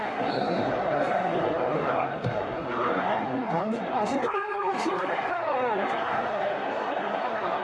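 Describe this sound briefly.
Football stadium crowd: many supporters shouting and chanting together without a break.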